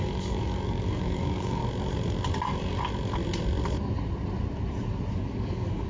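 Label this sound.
chatter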